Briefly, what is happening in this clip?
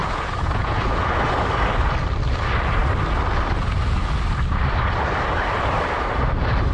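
Wind buffeting the microphone of a skier going downhill, over the hiss and scrape of skis on groomed packed snow.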